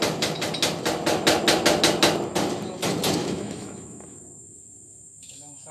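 Hammering in fast, even blows, about five a second, that stop about two to three seconds in, with a few last strokes before it fades. Crickets chirr steadily underneath.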